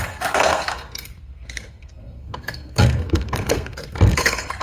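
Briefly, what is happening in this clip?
Dillon 550C progressive reloading press being cycled by hand.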